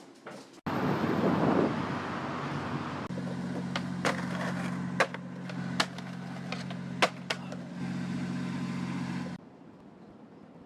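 Wind and street noise, then skateboard clacks and landings on concrete: about six sharp cracks over a steady low hum, then a faint hiss.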